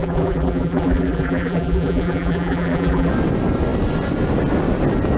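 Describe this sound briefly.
Wind rushing and buffeting over a helmet-mounted camera at highway speed, with the motorcycle's engine running steadily underneath.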